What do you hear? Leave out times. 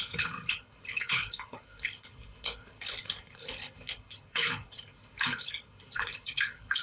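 Irregular sharp crackles, clicks and drips: dry roqaq pastry sheets crackling as they are handled and laid in a baking pan, while a broth, milk and butter mixture drips and is spooned over them.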